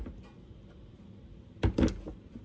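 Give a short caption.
Chef's knife cutting through vegetables onto a wooden cutting board. A few separate knocks come first.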